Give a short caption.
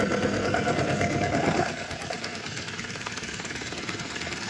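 Metal-turning lathe running.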